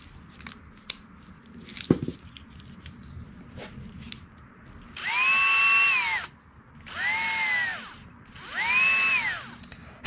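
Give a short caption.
Handheld power drill run in three short bursts, its motor whine rising and falling each time, as it bores into the ends of bamboo tube sections. A few sharp knocks of bamboo pieces being handled come before and after the drilling.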